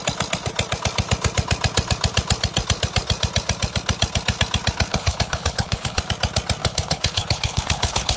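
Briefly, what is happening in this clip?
Single-cylinder horizontal diesel engine running steadily at an even speed, with a rapid, regular knock from each firing stroke; it is belt-driving an air compressor pump and a water pump.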